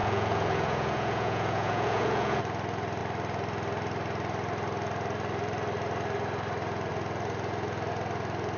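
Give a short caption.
Small petrol engine running steadily, driving a stone chili grinding mill that is milling chilies into paste.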